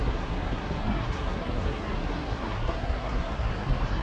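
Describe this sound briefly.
Ocean waves breaking and washing up a beach.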